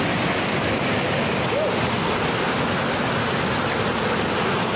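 Steady rush of Moxie Falls, whitewater pouring over and between granite ledges into a pool.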